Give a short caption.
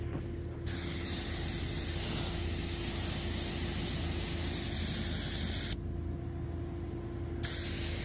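Water jet from a Canpump 1500 psi electric pressure washer spraying onto a car's painted hood.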